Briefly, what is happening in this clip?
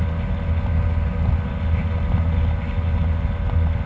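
Kawasaki 1100 ZXi jet ski's three-cylinder two-stroke engine running loud and steady at cruising speed, about 35 mph while towing a water skier, with wind noise on the microphone.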